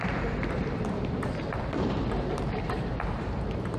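Table tennis rally: the ball clicking sharply off the rackets and table, a string of separate ticks with the loudest about two seconds in.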